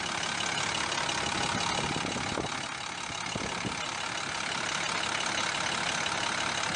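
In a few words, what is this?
diesel engine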